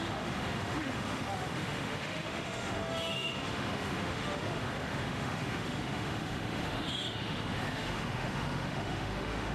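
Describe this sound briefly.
Busy city road traffic.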